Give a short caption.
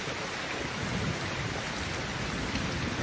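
Heavy rain pouring steadily onto a roof.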